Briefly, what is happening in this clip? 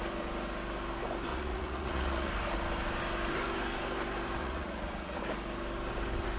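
Steady hum of an engine, most likely the diesel generator that powers the fishing platform's lamps, running at a constant pitch.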